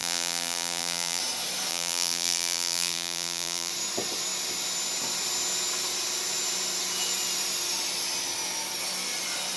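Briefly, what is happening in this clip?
Ridgid table saw running steadily while ripping a wooden board along the fence.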